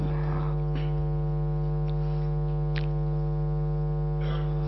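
Steady electrical mains hum with many even overtones, the buzz of a sound system, holding level throughout, with a couple of faint ticks.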